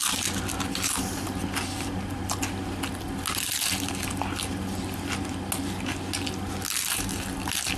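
Crunching bites into a crisp, oven-toasted hard taco shell, with chewing between them. Loud crunches come at the start, about a second in, around three and a half seconds in, and twice near the end.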